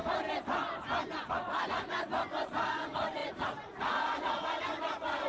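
A large group of men chanting loudly together in a dahira, a Sufi devotional chant, with a strong rhythmic pulse about three times a second. A fresh phrase begins about three and a half seconds in.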